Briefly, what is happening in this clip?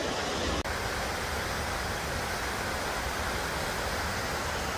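Steady roar of Gullfoss waterfall, a large glacial-river waterfall, heard close up as an even rushing of falling water.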